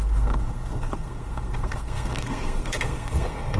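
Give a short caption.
Phillips screwdriver turning out the small screws in the plastic ashtray housing of a 2001 Toyota Camry dash, with scattered light clicks and knocks of metal tool on plastic trim.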